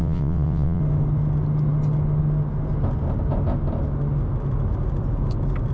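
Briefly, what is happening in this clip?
BMW M3 (G80) running at a steady cruise, heard from inside the cabin: a low, even drone from its S58 twin-turbo straight-six together with tyre and road rumble.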